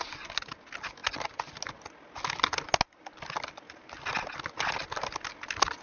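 Computer keyboard typing played back sped up about four times, so the key clicks come in a rapid, dense clatter with a short break about halfway through.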